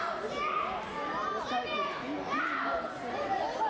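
Children's high-pitched voices shouting and calling out, several overlapping, in a large hall.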